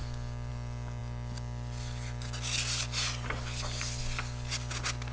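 Paper rustling and sliding as a sketchbook page is turned, loudest about two and a half to three and a half seconds in, over a steady electrical hum.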